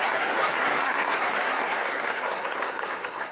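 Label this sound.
applause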